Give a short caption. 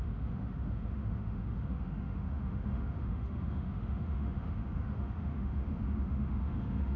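Running noise heard inside a car of an E6 series Shinkansen travelling on the line: a steady low rumble of wheels and bogies on the track.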